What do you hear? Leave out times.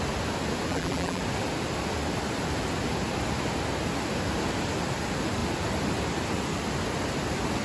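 Fast mountain river rushing through whitewater rapids over boulders.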